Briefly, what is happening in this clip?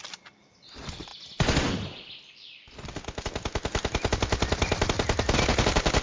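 A near-silent start broken by a few faint short sounds.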